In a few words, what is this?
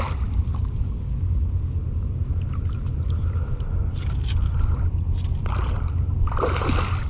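water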